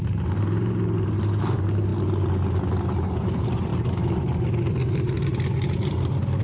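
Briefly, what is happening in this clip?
Drag cars at a street race: loud engines held at the line.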